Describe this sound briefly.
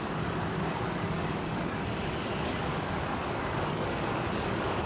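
Jet airliner engines, a steady rushing noise that grows gradually louder.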